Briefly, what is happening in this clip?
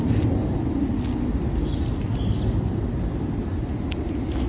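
A few light metallic clinks from a heavy silver wallet chain and its clasp being handled, scattered over a steady low outdoor rumble.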